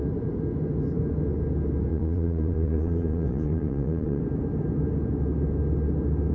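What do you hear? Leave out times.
Steady low drone of engine and air noise inside an airliner cabin, with faint steady whining tones above it.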